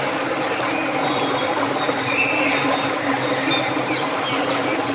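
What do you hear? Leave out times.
Steady trickling of water at a pond.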